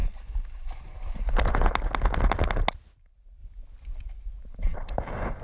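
Rumble and rustling from a camera strapped to a dog's back, with bursts of crackling noise as the dog moves and its fur rubs the camera; it drops away briefly about two and a half seconds in.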